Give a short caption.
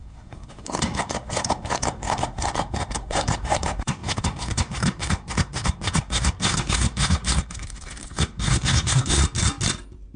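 Hand-held stainless steel flour sifter being worked: a short burst of clicking strokes.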